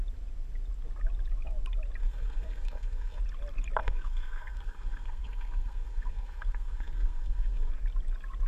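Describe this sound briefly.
Underwater sound from a submerged camera: a steady low rumble with scattered small clicks and crackles of moving water.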